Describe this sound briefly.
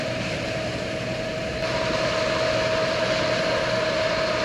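Case IH 2388 combine harvester running while harvesting sunflowers: a steady engine and threshing drone with a sustained whine.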